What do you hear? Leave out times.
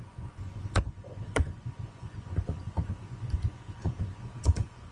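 Computer keyboard keys tapped one at a time, slow and irregular, as a command is typed, over a low steady hum.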